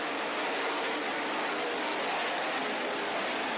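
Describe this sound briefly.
A field of winged sprint cars racing, their V8 engines running hard together in a loud, continuous din. Several engine notes overlap, rising and falling in pitch as cars go by.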